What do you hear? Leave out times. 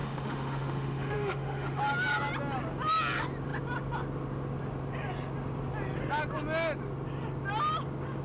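Helicopter cabin noise in flight: a loud, steady low drone from the engine and rotor, with passengers laughing and exclaiming over it in several short bursts.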